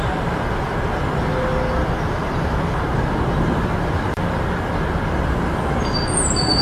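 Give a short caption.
Outdoor ambience.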